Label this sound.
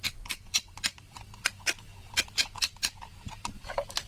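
hammer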